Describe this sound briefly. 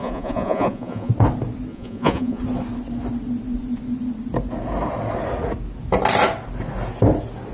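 Hands handling a stainless-steel credit-card multi-tool and a cardboard phone box: a run of sharp clicks, clinks and knocks.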